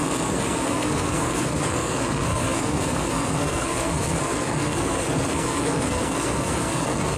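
Laser engraving machine running as it engraves a photo, a steady, even mechanical noise from the machine's moving head and fans.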